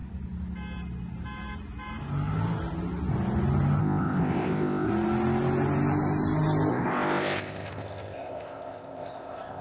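A car accelerating hard past the listener: the engine revs climb and grow louder, then the pitch and level drop sharply about seven and a half seconds in as it goes by, settling to a steadier, lower engine sound.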